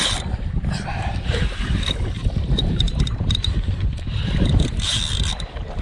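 Spinning reel being cranked to bring in a hooked fish against the bent rod, over a steady rumble of wind on the microphone, with short bursts of hiss at the start and about four and a half seconds in.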